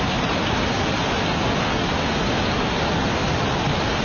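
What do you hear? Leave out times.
Tsunami floodwater surging and churning past buildings and debris in a loud, steady rush.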